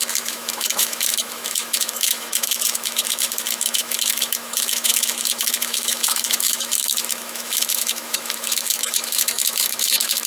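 Plastic Guanlong Square-1 puzzle being turned fast in the hands during a solve: a rapid, irregular run of clicks and clacks as its layers slice and twist.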